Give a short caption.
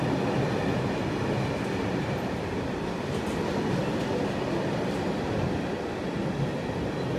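Freight train of covered goods wagons rolling past at close range: a steady rumble of wheels on rail, with faint clicks over the rail joints and a thin high wheel squeal.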